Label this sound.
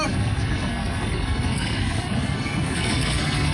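vehicle engine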